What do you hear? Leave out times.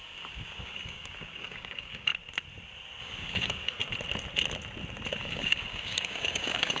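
Jeep Grand Cherokee driving slowly over loose rocks.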